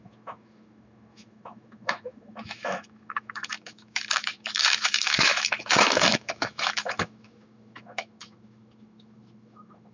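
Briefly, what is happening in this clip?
Trading cards and their packaging being handled: scattered clicks and scrapes.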